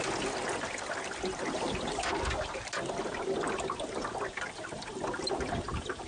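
Water splashing and trickling along the hull of a coasting jon boat, the outboard having just cut out. Two sharp clicks, about two and three seconds in.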